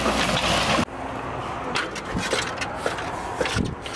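Caterpillar excavator running and crushing a house's walls, a loud dense din of engine and breaking material that cuts off suddenly about half a second in. After it come quieter scattered cracks and knocks.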